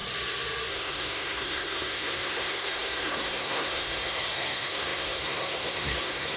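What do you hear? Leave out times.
A few knocks from handling.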